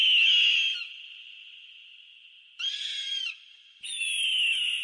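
A hawk screaming three times, each call about a second long and falling slightly in pitch, with a ringing echo that carries on between the calls.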